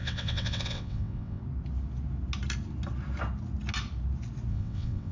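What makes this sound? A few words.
spoon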